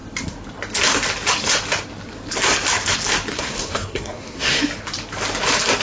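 A plastic sweet packet crinkling as it is handled, in several short bursts.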